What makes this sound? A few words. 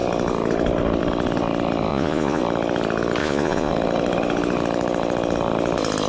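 chainsaw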